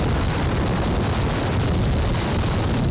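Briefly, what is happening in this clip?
Wind rushing over the microphone of a camera in a moving car, a loud, steady rumbling rush.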